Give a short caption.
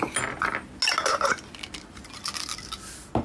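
Small metal baitcasting-reel parts clinking against steel parts cups and glass as they are handled, with scattered sharp clicks.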